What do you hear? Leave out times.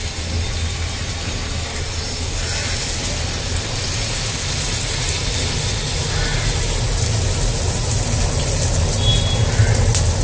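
Sweet wheat-and-jaggery appam batter sizzling in hot ghee as it is spooned into the cavities of an appe (paniyaram) pan, a steady hiss that thickens as more cavities fill.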